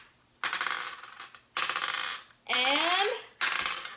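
Small dice rolled onto a wooden tabletop three times, each roll a quick clatter that dies away. A short rising vocal exclamation comes about three seconds in.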